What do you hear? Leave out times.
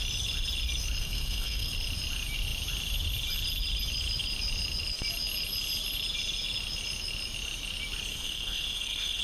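Crickets and other night insects chirping steadily in repeating pulses.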